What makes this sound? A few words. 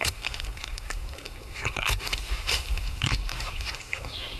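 knocks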